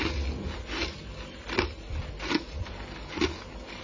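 Crisp crunching of freezer frost, one short crunch roughly every second in a steady rhythm.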